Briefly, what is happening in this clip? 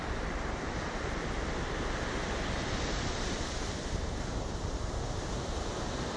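Ocean surf: waves breaking and washing up the beach in a continuous rushing wash that swells and eases slowly.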